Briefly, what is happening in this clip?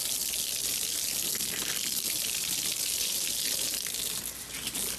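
Garden hose spraying water onto wet deck boards.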